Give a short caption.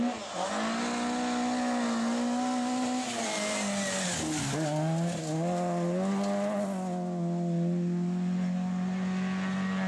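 Rally car engine held at high revs as the car drives flat out along a gravel stage.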